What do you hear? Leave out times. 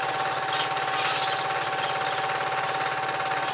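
Cine film projector running.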